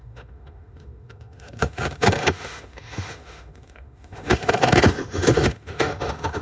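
A blade dragged along the packing-tape seam of a cardboard box, slitting the tape in rough, crackly scraping strokes. There are two main bursts, about one and a half and four seconds in, and the second is the louder.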